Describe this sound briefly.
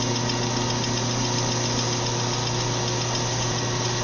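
Atlas 618 six-inch lathe running steadily, its motor and drive giving an even hum with a higher whine, while a grooving tool is plunged into the spinning piston to cut an O-ring groove.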